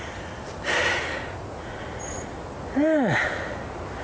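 Two short animal calls out of shot: a harsh, breathy call about a second in, then a clearer call that rises and falls in pitch about three seconds in, over a steady outdoor hiss.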